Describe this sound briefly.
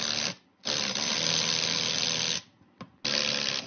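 Workshop tool work on an old diesel engine.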